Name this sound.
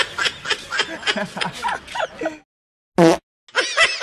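laughter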